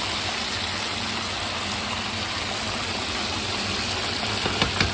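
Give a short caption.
Beer-battered cod fillets frying in hot oil in a skillet: a steady, loud sizzle.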